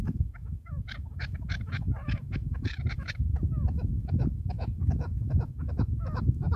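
Chukar partridges calling from wire decoy cages: a rapid, continuous run of short notes, several birds overlapping, with wind rumbling on the microphone underneath.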